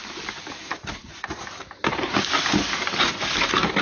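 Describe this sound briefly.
Cardboard shipping box being torn and pulled open by hand.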